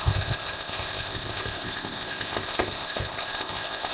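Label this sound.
faucet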